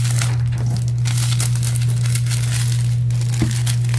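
Plastic shrink wrap crinkling and tearing as it is pulled off a box by hand, a dense irregular crackle, over a steady low hum.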